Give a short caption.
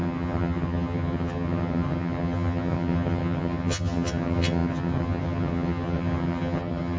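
Steady outdoor ambient rumble.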